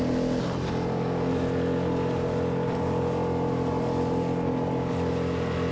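Small outboard motor on a Solo Skiff running steadily under way while trolling. Its engine note shifts slightly about half a second in, then holds.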